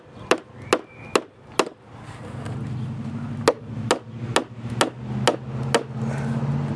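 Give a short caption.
Strokes of a cutting tool working into a Sea-Doo jet pump's wear ring.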